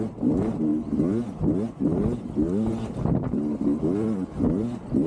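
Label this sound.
dirt bike engine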